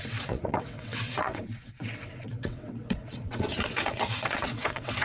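Paper rustling and crinkling as a botanical book page is handled and pressed flat, with busier rustling in the second half.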